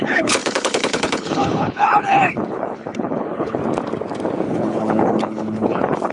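Belt-fed machine gun firing two bursts: about ten rounds in quick succession about half a second in, and a shorter burst near the end.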